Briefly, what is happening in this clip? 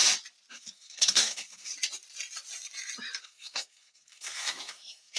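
A taped cardboard box being handled and scraped as someone tries to get it open: a series of rustling scrapes and knocks.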